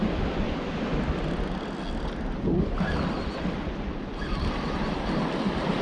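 Surf washing on the beach with wind rushing over the microphone, briefly louder about two and a half seconds in.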